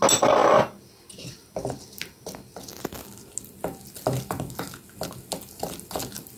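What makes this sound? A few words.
wooden spoon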